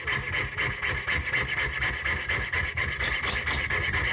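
Jeweler's saw blade cutting through a copper-nickel dollar coin by hand, in quick even rasping strokes of about three a second.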